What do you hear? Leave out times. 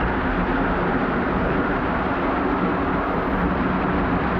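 Waterfall pouring at close range, a loud steady rush of falling water splashing over the camera.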